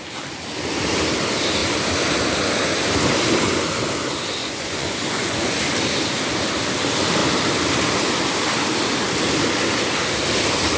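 Small waves breaking and washing up a sandy beach, a steady surf wash that swells about half a second in, with wind buffeting the microphone.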